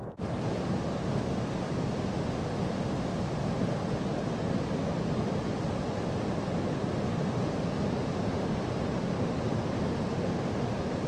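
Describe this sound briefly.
Water rushing through the open gates of a river barrage.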